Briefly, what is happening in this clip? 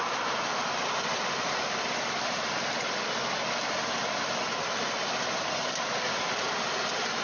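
Tractor engine running steadily as it pulls a drive harrow through a flooded rice paddy, mixed with a steady wash of churning water and mud from the harrow.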